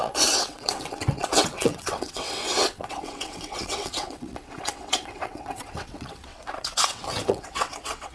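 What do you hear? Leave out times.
Close-miked wet eating sounds of a person sucking and chewing meat off a piece of braised tuna head: irregular smacks, sticky clicks and slurps.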